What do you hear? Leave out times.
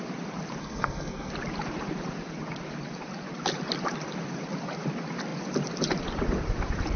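Water lapping and trickling around a paddled canoe.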